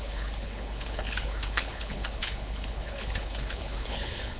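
Computer keyboard keys clicking as a short word is typed, in a few irregular keystrokes.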